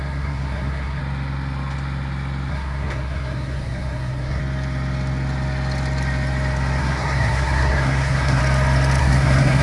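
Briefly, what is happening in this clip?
John Deere 2320 compact tractor's three-cylinder diesel engine running steadily as it drives across the lawn towing a plug aerator.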